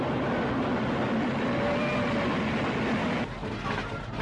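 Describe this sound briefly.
Big Thunder Mountain Railroad mine-train roller coaster running along its track: a continuous loud rattle and rumble of the train.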